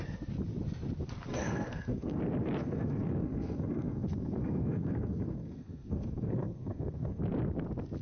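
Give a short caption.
Wind buffeting the microphone with irregular crunching steps on gravel.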